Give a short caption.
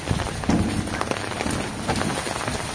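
Steady rain falling and pattering on surfaces.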